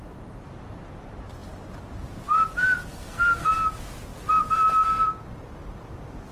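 A person whistling a short phrase of about six notes, starting nearly two and a half seconds in and ending on a longer held note.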